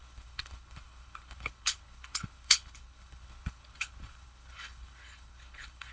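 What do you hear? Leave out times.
Irregular sharp clicks and clacks of a 3D-printed plastic bottle-opener cap gun being worked by hand, its slide catching as it struggles to move through the body.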